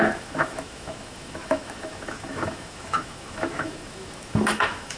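Light plastic clicks and taps as a plastic funnel is handled and fitted into the neck of a square plastic bottle, with a louder knock near the end.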